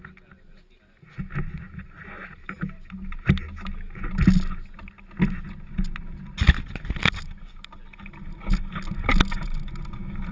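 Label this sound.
wind noise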